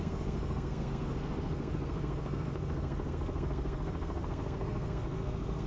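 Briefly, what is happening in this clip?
Helicopter in flight: steady rotor and engine noise over a constant low drone, with no change in power.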